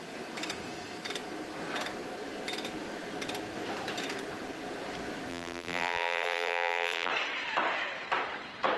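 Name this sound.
hand tool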